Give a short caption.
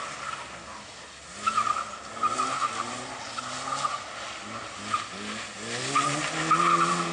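Suzuki Swift hatchback's engine revving up and dropping back again and again as it is driven hard through a tight slalom.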